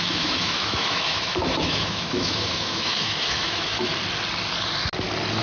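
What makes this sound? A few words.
frying food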